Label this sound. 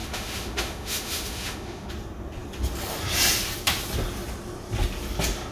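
water tap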